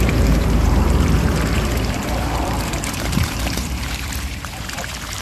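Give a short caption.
Muscovy and domestic ducks splashing and bathing in a shallow puddle, with scattered quacks.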